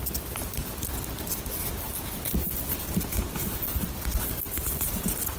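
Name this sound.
electrical tape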